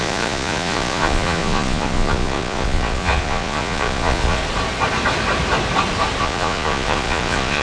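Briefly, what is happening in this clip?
Steam tram train running past at a distance: a steady hiss of steam with an irregular rattle of the carriages and wheels on the rails, over a low rumble.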